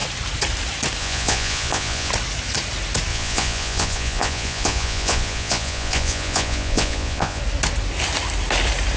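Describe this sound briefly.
A wooden stick used as a pestle pounding in a coconut-shell bowl.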